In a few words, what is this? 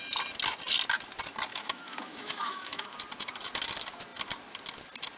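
hand tools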